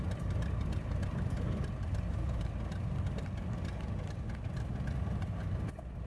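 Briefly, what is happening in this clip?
John Deere tractor's two-cylinder engine running at low speed as the tractor drives past.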